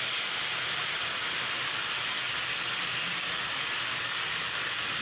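Sliced onions, carrots and green chillies sizzling in hot oil in a wok, a steady even hiss, with soy sauce just poured in.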